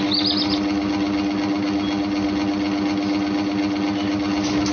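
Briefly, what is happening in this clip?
Baby chicks peeping, short high cheeps in ones and twos, about six in all, over a steady low mechanical hum.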